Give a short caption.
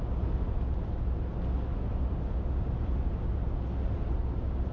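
Scania R450 lorry's 13-litre straight-six diesel and road noise while driving: a steady, even low drone with no changes in speed or gear.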